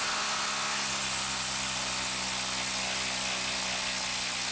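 Milwaukee 2850-20 M18 brushless impact driver running in reverse, hammering steadily as it backs a 4.5-inch lag screw out of a wood round.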